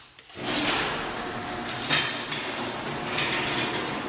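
Sectional garage door being raised by its electric opener: a brief hum, then from about half a second in a loud, steady mechanical rattle as the door runs up its tracks.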